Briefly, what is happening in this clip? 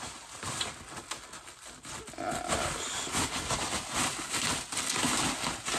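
Handling noise of kitchenware and packaging being moved about.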